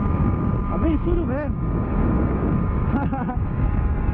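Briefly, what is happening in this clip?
Honda CB600F Hornet's inline-four engine with an Atalla 4x1 exhaust cruising at a steady speed, its engine note holding one pitch under heavy wind noise on the helmet microphone.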